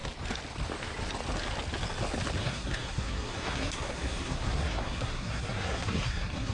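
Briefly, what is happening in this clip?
Wind buffeting the microphone of a camera riding along on a mountain bike, with a steady deep rumble and frequent short rattles and knocks from the trail.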